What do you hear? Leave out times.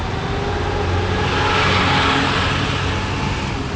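Motorcycle riding at road speed: wind rushing over the microphone with the engine running underneath.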